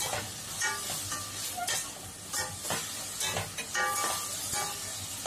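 Chopped onion, carrot, capsicum and tomato sizzling in hot oil in a stainless steel pan on high flame, stirred with a perforated metal spoon that scrapes and knocks against the pan every half second to second.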